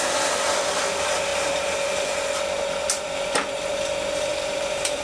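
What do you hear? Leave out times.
Flott pillar drill running with a steady hum while its bit cuts into a wooden board.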